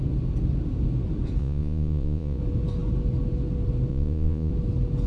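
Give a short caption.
Steady cabin noise inside an Airbus A320 airliner on its descent to land: a loud, even, deep rumble of engines and rushing air.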